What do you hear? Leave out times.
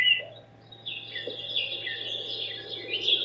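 Many birds chirping and singing together, with quick overlapping chirps and trills, over a steady low hum.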